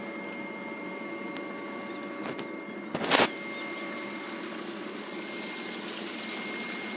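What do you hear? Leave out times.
Water running in an aquaponics system with a steady pump hum.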